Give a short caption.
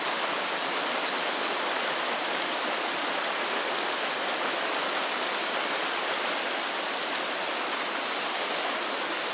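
A small rocky river running over a short cascade of shallow rapids, a steady, unbroken rush of water.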